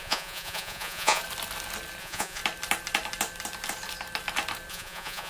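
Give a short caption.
Thick spinach gravy spattering and crackling as it cooks in a nonstick pan, with a spatula stirring and scraping through it; a few louder knocks stand out.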